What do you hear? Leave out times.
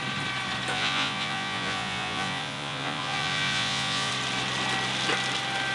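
John Deere 2038R compact tractor running with a steady whine while its loader bucket, fitted with a Heavy Hitch tooth bar, is back-dragged over loose crushed stone.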